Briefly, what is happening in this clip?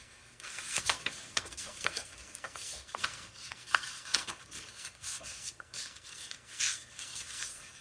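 A sheet of printer paper being folded and creased by hand on a tabletop: faint, irregular rustling and crinkling as the paper is turned and pressed flat.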